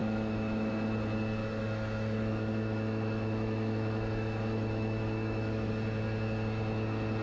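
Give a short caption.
Vespa V50N's 50 cc two-stroke single-cylinder engine pulling away.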